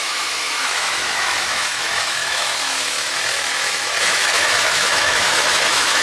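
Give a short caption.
Jigsaw mounted upside down in a homemade table attachment, running steadily.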